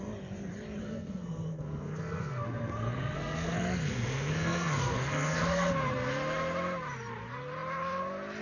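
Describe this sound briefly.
Turbocharged Chevrolet Chevette engine revving up and down repeatedly as the car drifts, with tyre squeal.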